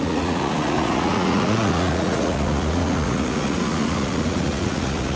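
Road traffic: a steady noise of passing vehicles, with a low engine rumble that is strongest in the middle.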